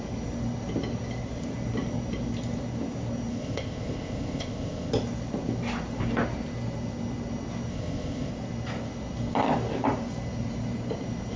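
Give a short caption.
Ceramic dishes clinking and knocking on a wooden counter as raw chicken wings are seasoned and turned by hand on a plate.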